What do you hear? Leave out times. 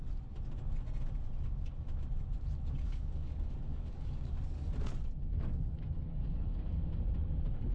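Road noise heard inside a vehicle's cab while driving on a dirt road: a steady low rumble of engine and tyres.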